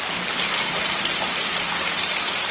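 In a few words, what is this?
rain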